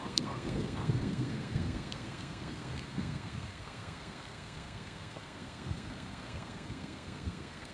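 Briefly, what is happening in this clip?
Rain falling steadily.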